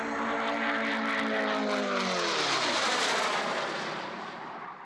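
Gloster Meteor twin-jet flying past: the steady whine of its jet engines drops in pitch about two and a half seconds in as the aircraft passes, leaving a loud, broad roar that then fades away.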